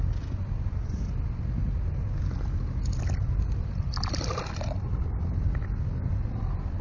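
Small fish released by hand into shallow river water, with a brief splash about four seconds in and a lighter one just before it. Under it runs a steady low rumble of wind on the microphone.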